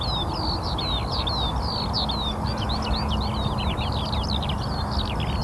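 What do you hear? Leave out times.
Many small birds chirping at once in a dense, continuous chorus of quick overlapping chirps, over a steady background noise.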